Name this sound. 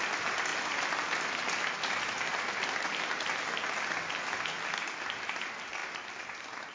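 applause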